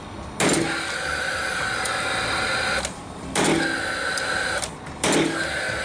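Paslode cordless gas framing nailer firing three nails into timber: about half a second in, about three and a half seconds in and near the end. After each shot the nailer's fan runs with a steady whir for a couple of seconds.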